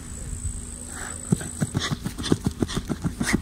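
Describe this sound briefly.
Dog digging in grassy soil.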